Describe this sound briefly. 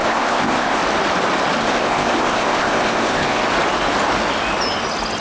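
Steady rush of a small, shallow rocky creek flowing over stones.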